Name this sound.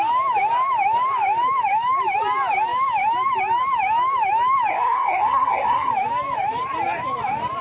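siren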